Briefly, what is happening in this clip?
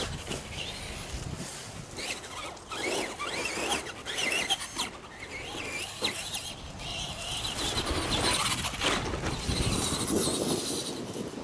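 Traxxas Bigfoot RC monster truck's electric motor and geartrain whining in repeated surges as the throttle is worked, the truck running over dirt and grass.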